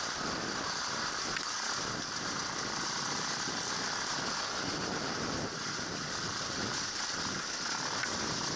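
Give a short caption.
Dirt bike engine running as the bike is ridden over a rough, muddy trail. A string of sharp knocks and clacks comes through.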